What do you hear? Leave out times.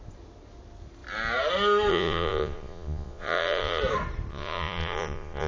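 Red deer stag roaring in the rut.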